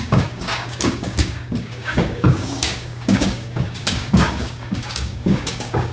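Husky making repeated short whines and grumbles, about two or three a second, as it plays at a cat, with its paws scrabbling on the wooden floor.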